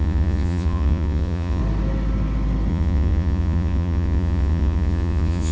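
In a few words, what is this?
excavator engine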